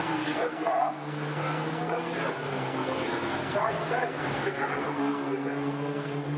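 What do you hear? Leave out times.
Engines of several small racing cars running at speed around an oval track, their notes holding and slowly shifting in pitch as the cars pass. Spectators' voices sound over the engines.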